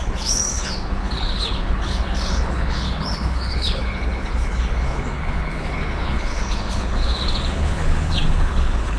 Corso Roma, Serra De Conti AN, Italia - traffic and birds
ambience of the street, cars, ape piaggio, birds, swallows.
(Binaural: Dpa4060 into Shure FP24 into Sony PCM-D100)